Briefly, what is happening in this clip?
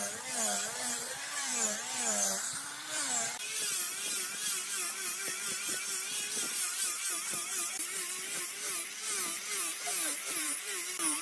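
Angle grinder fitted with a sanding disc, running as it sands a wooden rod; its motor pitch wavers up and down as it is pressed on and eased off.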